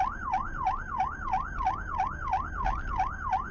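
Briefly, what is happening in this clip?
Ambulance siren in a fast, steady rising-and-falling warble, heard from inside the cab of the Suzuki APV ambulance over the van's engine and road noise.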